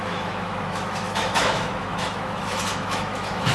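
Kitchen background: a steady low hum with scattered light clicks and small knocks, a louder knock just before the end.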